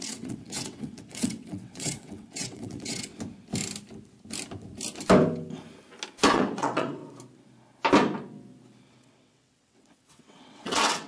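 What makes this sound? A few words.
ratchet wrench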